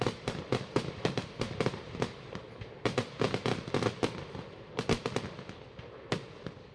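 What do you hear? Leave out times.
Aerial fireworks display: a rapid, near-continuous volley of bangs and crackles from shells bursting, with hardly a gap between reports.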